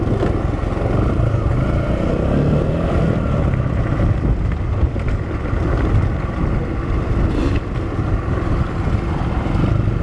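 Kawasaki KLX 150L dirt bike's single-cylinder four-stroke engine running steadily while the bike is ridden.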